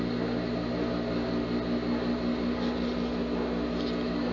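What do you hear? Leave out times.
Steady electric motor hum with a few fixed low tones, unchanging throughout.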